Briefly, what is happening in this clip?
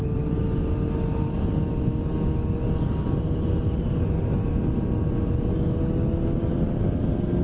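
Honda CBR600RR's inline-four engine running at steady cruising revs.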